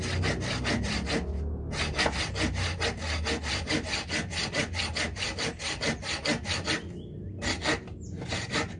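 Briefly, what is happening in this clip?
Wipro folding saw cutting through a wooden block in quick back-and-forth strokes, a steady rasping broken by several short pauses.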